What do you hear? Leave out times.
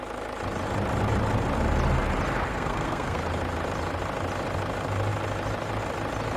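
A few sharp knocks and clicks.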